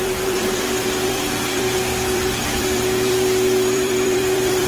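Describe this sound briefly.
A Kärcher walk-behind scrubber-dryer runs steadily as it scrubs and vacuums up the liquid on a wet hardwood floor, stripping old wax. Under the motor and suction noise is a low hum and a whine that keeps cutting out briefly and returning.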